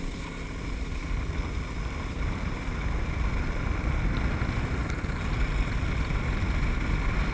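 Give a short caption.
Wind buffeting the microphone and water rushing past a waterskier being towed at speed, with the tow boat's engine running steadily ahead.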